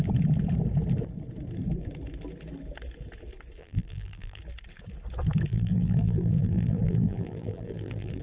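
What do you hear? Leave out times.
Underwater sound of a scuba diver breathing through a regulator.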